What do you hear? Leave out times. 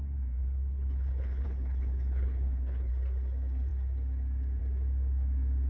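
Steady low drone of a compact track loader's engine running at working throttle while it drives a Harley rake over gravel.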